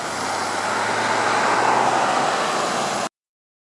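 Road traffic: the steady noise of cars and their tyres at an intersection, with a low engine hum, swelling as a vehicle passes and cutting off abruptly a little over three seconds in.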